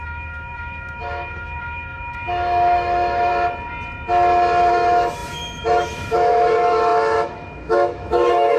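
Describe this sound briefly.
Amtrak Pacific Surfliner train sounding its multi-note horn in a run of long and short blasts as it approaches and runs through the station, with grade-crossing bells ringing.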